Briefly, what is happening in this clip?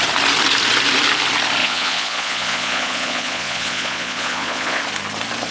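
A 4x4's engine running under load as it climbs a muddy track, its revs rising and falling several times. Over it comes a steady hiss of tyres churning and slinging wet mud.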